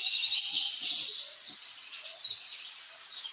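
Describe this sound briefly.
Songbird singing.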